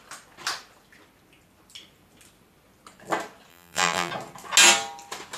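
Crab legs being cracked and broken open by hand, shells snapping and crackling, along with the rattle of disposable aluminium foil pans. A few faint clicks at first, then a busier run of cracks and rattles from a little past halfway, the loudest just after four and a half seconds in.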